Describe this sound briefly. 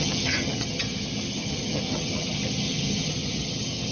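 Steady outdoor background noise with a high hiss and low rumble, over a few faint soft clicks and knocks of a smoked pork butt being handled and pulled apart with rubber-gloved hands on a wooden cutting board.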